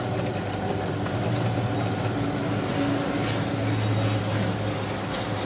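Benchtop drill press running with a steady low motor hum while its bit bores tuner-post holes through a guitar headstock.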